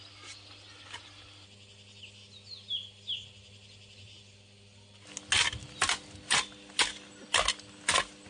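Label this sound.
knocking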